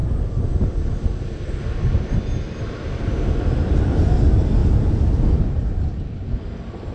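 Wind rushing over the microphone of a ride-mounted action camera as the rider is swung through the air on a looping amusement ride: a loud, low rushing rumble that eases about two and a half seconds in, swells again, and drops off near the end.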